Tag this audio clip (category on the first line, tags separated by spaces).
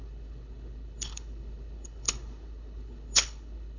Sound effects > Objects / House appliances
scoop ice-cream-scooper foley Phone-recording